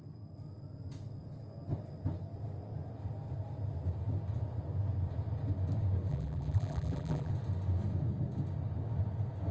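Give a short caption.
Tram running on steel rails, heard from inside the car.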